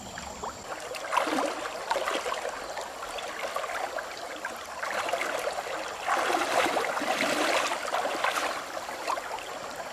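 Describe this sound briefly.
Shallow stream running over stones.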